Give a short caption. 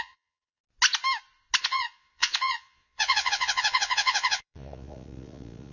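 High, clean squeaks that arch up and down in pitch, timed to a finger pressing a piglet's snout. They come in six pairs.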